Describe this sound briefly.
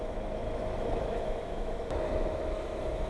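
KTM 390 Adventure's single-cylinder engine running at a steady pace as the motorcycle is ridden along, with a constant low wind and road rumble on the microphone.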